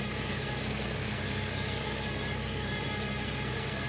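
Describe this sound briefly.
Tractor engine running at a steady speed, driving a New Holland round baler through its PTO shaft as the baler picks up hay.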